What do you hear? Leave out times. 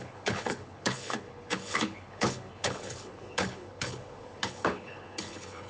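Hard plastic clicks and taps from handling a Miele S381 vacuum cleaner's casing.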